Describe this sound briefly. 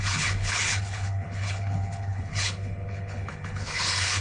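A paintbrush scrubbing back and forth over a boat locker's panels in repeated scratchy strokes.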